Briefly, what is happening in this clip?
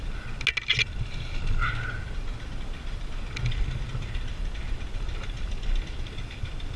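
A small engine ticking over steadily at idle under a low rumble, with a few sharp clicks.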